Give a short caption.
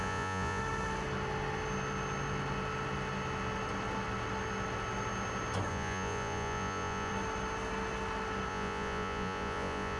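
Rollback tow truck's engine running steadily with a hydraulic whine as it powers the tilting bed and winch. The pitch of the hum shifts a few times, with a few sharp clicks.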